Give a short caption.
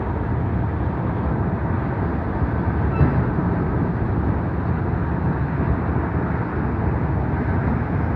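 Steady distant rumble of road traffic and heavy construction machinery.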